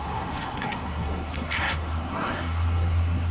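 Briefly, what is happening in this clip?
Small metallic clicks and scrapes of a hex key turning the screw of a sling mount on an air rifle's wooden stock.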